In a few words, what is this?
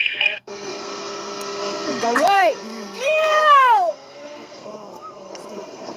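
fire alarm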